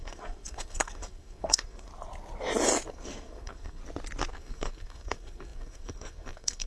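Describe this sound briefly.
Close-miked wet chewing of raw salmon: soft, sticky mouth clicks and smacks.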